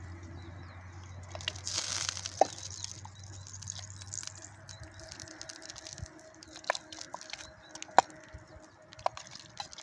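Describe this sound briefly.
A wooden spoon scraping and knocking in a metal pot as beans are spooned into a pot of soup over a wood fire.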